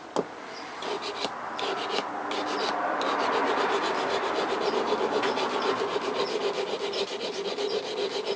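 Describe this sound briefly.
Hand-held Eze-Lap diamond hone rubbing along the steel blade of a pair of bypass pruners as they are sharpened.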